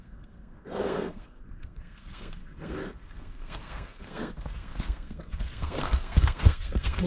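Footsteps and rustling in dry leaves and grass, growing busier in the second half with dull thumps among the crackles.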